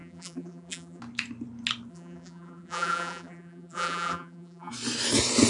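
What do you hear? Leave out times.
Close-up mouth sounds of a person eating bibim-myeon (spicy mixed noodles): steady wet chewing with small smacks.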